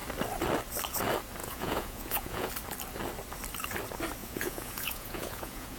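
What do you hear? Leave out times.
A cat chewing a piece of cheddar cheese Pringles crisp.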